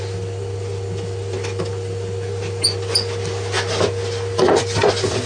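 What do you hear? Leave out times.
Wooden jigs sliding and knocking on the laminate top of a table saw as they are positioned by hand, scattered clunks and scrapes over a steady low hum.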